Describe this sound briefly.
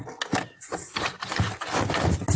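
Cardboard box and packing inserts being handled while metal detector parts are shifted inside.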